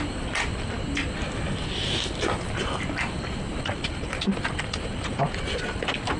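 Eating by hand: faint, irregular wet clicks and smacks of chewing and of fingers working rice on a plate.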